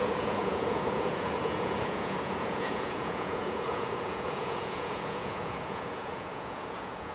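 Historic steam-hauled train rolling away, a steady rumble of wheels on rail that slowly fades.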